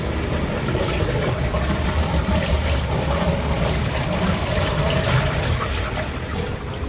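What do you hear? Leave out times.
Water poured from a plastic basin onto a tiled bathroom floor and running off.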